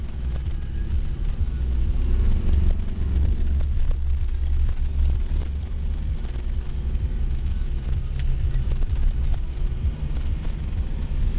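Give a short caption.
Car engine labouring and revving up and down as the car drives through deep snowdrifts, heard from inside the cabin, over a heavy low rumble with scattered knocks.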